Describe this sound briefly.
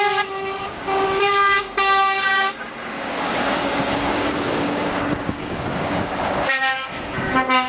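Lorry air horns blowing as a convoy of trucks passes.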